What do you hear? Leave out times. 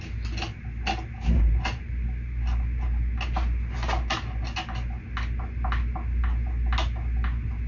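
Hand screwdriver driving a screw through a fender washer and a taped sheet-metal pointer into the telescope base: irregular light clicks and scrapes of metal on metal.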